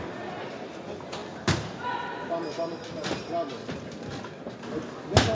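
Two sharp smacks of kickboxing blows landing, one under two seconds in and the louder one near the end, over shouting voices in the hall.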